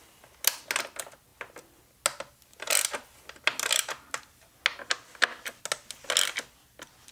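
Irregular clicks and clinks of hand tools and small parts being handled, with a few short scraping rattles in between.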